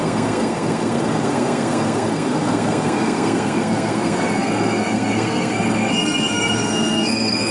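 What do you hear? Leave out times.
E233-1000 series electric commuter train rolling in along the platform and slowing to a stop, a steady rumble of wheels and motors.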